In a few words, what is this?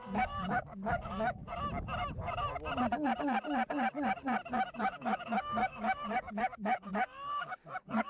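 goose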